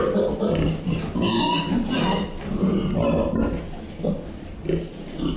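Large pigs grunting irregularly at close range, a string of short grunts with the loudest about one and a half and three seconds in.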